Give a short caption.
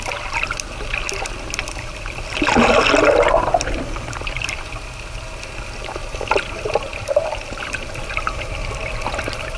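Muffled underwater sound picked up by a submerged camera: water moving and gurgling irregularly over a steady low rumble.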